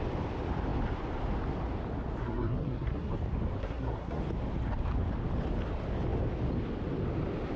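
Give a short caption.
Wind blowing across the microphone over waves washing against jetty rocks: a steady, fairly loud rushing with no pauses.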